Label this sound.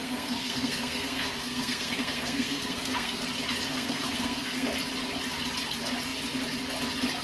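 water tap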